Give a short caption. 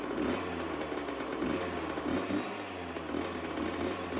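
1980 Kawasaki KX80-B2's 80 cc two-stroke engine running, with the throttle blipped again and again so the revs rise and fall.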